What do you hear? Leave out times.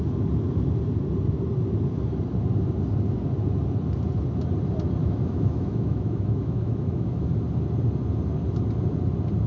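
Steady low rumble of an airliner's engines and airflow heard inside the passenger cabin as the plane lands.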